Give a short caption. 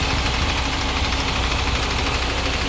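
MAN TGS 18.480 truck's six-cylinder diesel engine idling steadily.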